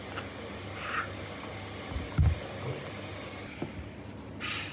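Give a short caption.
Large kitchen knife working a roll of beef cold cuts on a cutting board, with dull knocks on the board.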